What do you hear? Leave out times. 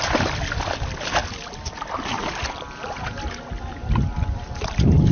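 Water sloshing and splashing as a man wades through shallow water hauling in a cast net.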